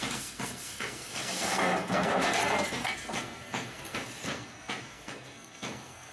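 Gas cutting torch hissing as it cuts through a steel truck chassis, swelling louder for about a second near the middle, with a steady run of metal knocks about two or three a second.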